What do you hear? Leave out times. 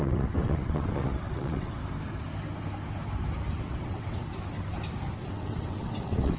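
John Deere 9570R diesel tractor running under load as it pulls a Humdinger 480 chain disc harrow through dry stubble, the chained discs rattling and scraping through the soil.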